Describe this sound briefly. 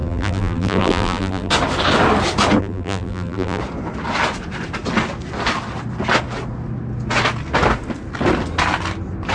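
Irregular knocks, clunks and rustling of gear being handled inside a small ice shack.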